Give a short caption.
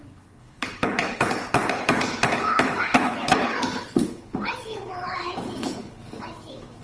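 Hammers driving small nails into the wooden pieces of a birdhouse kit. There are two strikes, a short pause.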